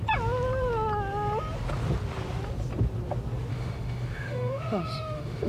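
A dog whining inside a moving vehicle: long, high, drawn-out whines that rise and fall in pitch, one lasting over a second just after the start and another near the end, over the steady low rumble of the engine and tyres.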